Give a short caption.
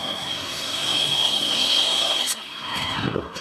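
Electric motor and propeller of a small RC flying wing whining overhead, growing louder.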